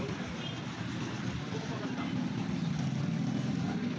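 Steady low rumble of engine or traffic noise, with people talking in the background.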